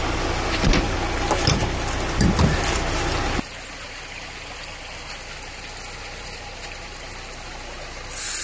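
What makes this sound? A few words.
air suspension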